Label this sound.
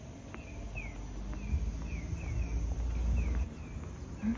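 bird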